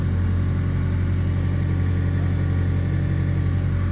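Acura RSX's turbocharged four-cylinder engine idling steadily.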